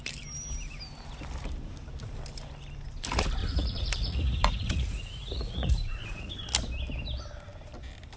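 Songbirds chirping and singing, mostly in the second half, with a few sharp clicks or knocks and a low rumble in the middle.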